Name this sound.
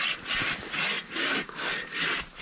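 hand saw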